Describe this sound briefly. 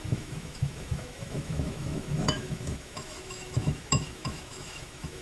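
Wire whisk beating doughnut-hole batter in a ceramic bowl: a ragged run of soft taps, with a few sharper ringing clinks of the whisk against the bowl.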